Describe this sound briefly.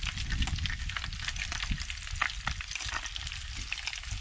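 Fish frying in oil in a pan on a portable gas stove, crackling and spattering with scattered clicks as pieces are turned and lifted with metal tongs.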